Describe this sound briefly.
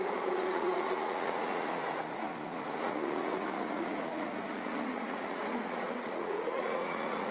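Karosa B941 articulated city bus running, heard from inside the bus.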